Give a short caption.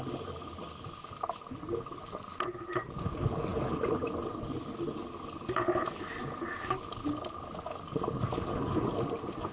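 Underwater bubbling and gurgling, heard through a dive camera, with scattered sharp clicks.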